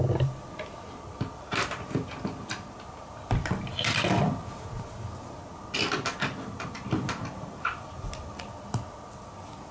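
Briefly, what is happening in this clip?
Plastic K'nex connectors and rods being handled and snapped together: scattered sharp clicks and snaps, a few of them louder, over a faint steady hum.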